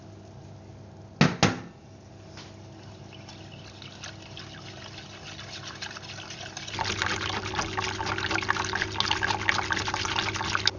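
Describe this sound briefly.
A wire whisk stirs the milk and flour base for ermine frosting in an enamel saucepan, a light, irregular scraping and swishing.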